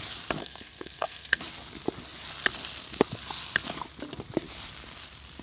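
A spatula scraping and knocking against a large steel wok while shallots, garlic and chilli paste stir-fry in oil. Sharp scrapes and clicks come irregularly, about two a second, over a steady hiss of frying.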